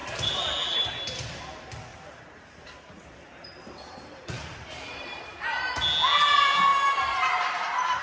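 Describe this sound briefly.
Players shouting and cheering in a large, echoing gym during a volleyball match, with several sharp thuds of the ball being struck.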